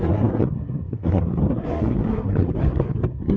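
Wind buffeting the microphone: a loud, gusty rumble that swells and dips unevenly.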